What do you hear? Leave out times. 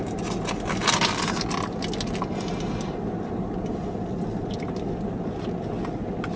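Eating a breaded spicy chicken sandwich close up: crunchy bites, a paper wrapper crinkling and chewing, over a steady low hum.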